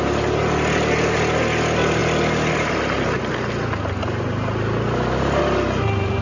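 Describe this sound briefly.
Motorcycle engine running under way uphill.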